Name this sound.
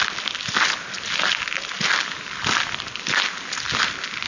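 footsteps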